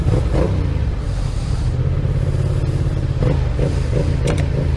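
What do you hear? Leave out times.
Motorcycle engines running at low speed, with the deep exhaust rumble of the nearest bike dominating.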